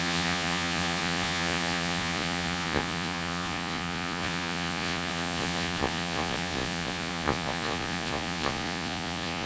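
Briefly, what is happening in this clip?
Steady sizzle of onions, meat and strips of vegetables frying in a pot, with scattered sharp clicks and scrapes of a wooden spatula against the pot as they are stirred.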